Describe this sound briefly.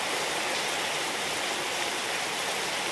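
Steady rain falling on a wet tiled courtyard and potted plants, an even, constant hiss.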